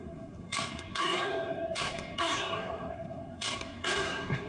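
Three shots from a Ruger Charger .22 LR pistol firing quiet subsonic rounds. Each shot is followed a split second later by a gong ringing out as the bullet strikes it, the ring lasting about a second.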